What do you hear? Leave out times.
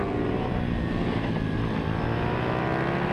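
Single-cylinder four-stroke pit bike engine under hard riding, heard on board: engine speed rises and falls several times as the rider works the throttle and gears.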